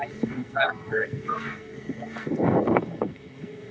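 Truck engine running steadily while backing a trailer-mounted housing unit, with short bits of people's voices over it and a brief rush of noise about two and a half seconds in.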